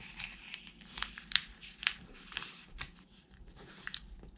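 Origami paper being folded and creased by hand, giving irregular crisp crinkles and sharp rustles.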